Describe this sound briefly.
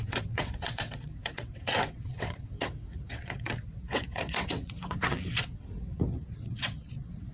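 Small scissors snipping around paper flower stickers: irregular sharp snips and clicks, with short rustles of paper being handled and slid on the table.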